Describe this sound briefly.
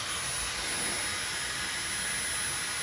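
Dyson Supersonic hair dryer running steadily with its heat turned all the way down: a constant rush of air with a thin, high whine over it, a sound like a dentist's drill.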